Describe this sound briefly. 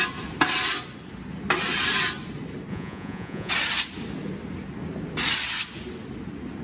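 A shovel scraping across a concrete floor in about five short strokes.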